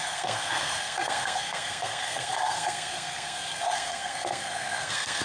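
Boiled bone-in meat and crushed garlic sizzling as they fry in ghee in a pot, stirred with a wooden spoon that knocks against the pot now and then.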